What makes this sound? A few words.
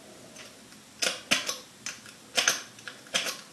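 lock pick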